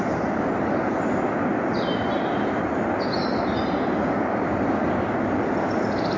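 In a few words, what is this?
songbird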